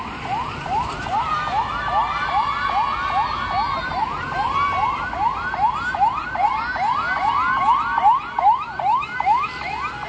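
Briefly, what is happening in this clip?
Sirens on convoy escort vehicles.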